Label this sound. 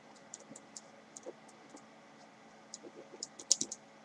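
clicks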